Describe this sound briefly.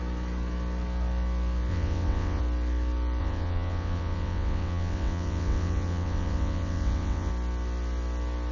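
Steady electrical mains hum from the audio system, a constant low buzz with a stack of even overtones and a faint high steady whine above it.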